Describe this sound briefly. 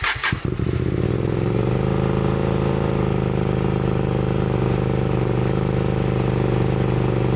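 2011 Hyosung GT250R EFI's 250 cc V-twin engine through a Musarri slip-on silencer with its baffle removed. After a faint hum.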